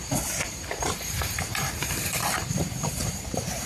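Puppies moving about on dirt ground, making irregular light clicks, scuffs and scrapes.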